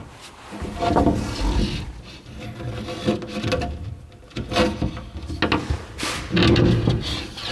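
A wood sheet panel being shifted and rubbed into place against a cabinet base, scraping and knocking in uneven bursts, loudest a little past six seconds in.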